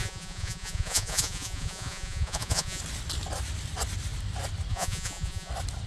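Dry forest-floor litter of leaves and twigs crackling and rustling in short, irregular crunches.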